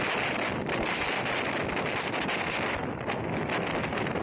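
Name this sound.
wind noise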